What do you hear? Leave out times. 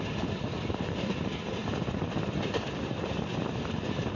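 Rail vehicle running steadily along the track: a continuous rumble of wheels on rails mixed with engine drone, with no breaks or changes.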